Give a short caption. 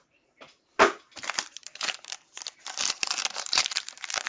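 Plastic shrink-wrap being torn off a sealed Panini Playbook football card box and crumpled, in irregular bursts of crinkling and tearing.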